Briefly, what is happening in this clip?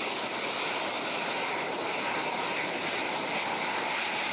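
Eurofighter Typhoon twin EJ200 turbofan jet engines running as the fighters taxi.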